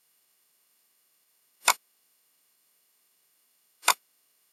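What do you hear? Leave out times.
Computer mouse button clicking: nine single sharp clicks at uneven intervals, one for each knife-cut point placed on screen, with silence between them.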